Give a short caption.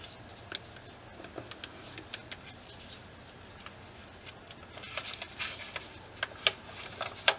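Sheet of origami paper being folded by hand: scattered crinkles, rustles and creasing sounds as the flaps are narrowed and inside-reverse folded. They come in irregular spells with quieter gaps between.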